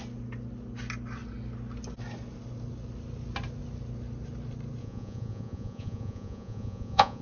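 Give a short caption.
Plastic spatula scraping and tapping on a griddle and a ceramic plate while pancakes and scrambled eggs are lifted and plated. Scattered light clicks.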